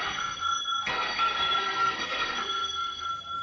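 Telephone bell ringing in a steady trill, with a brief break about half a second in and stopping just before the end.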